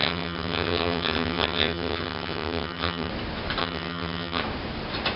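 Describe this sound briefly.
Irregular light clicks and taps of a folding wheelchair's metal tube frame being handled and opened out, about a dozen scattered ticks.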